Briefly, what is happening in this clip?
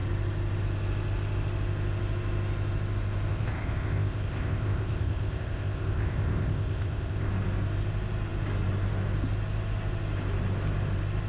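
Truck engine idling steadily, a constant low hum with no change in speed.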